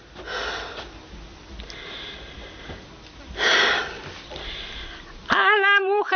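A woman's voice starts singing unaccompanied about five and a half seconds in, holding long wavering notes. Before it there is only a faint hiss with two short breathy swells.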